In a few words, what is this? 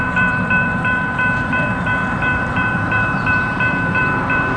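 crossing bell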